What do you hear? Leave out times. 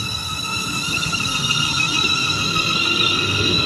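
Class 350 Desiro electric multiple unit pulling away from the platform. Its traction motors whine in several tones that climb together in pitch, over a growing rumble of wheels as it gathers speed.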